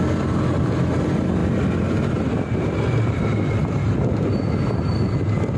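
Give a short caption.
Honda Click 125i scooter riding along a street: its 125 cc single-cylinder engine running steadily.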